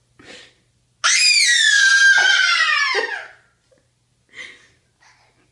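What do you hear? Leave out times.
A toddler's voice: short babbles.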